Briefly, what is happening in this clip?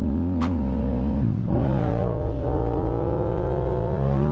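Yamaha motorcycle engine pulling hard under acceleration.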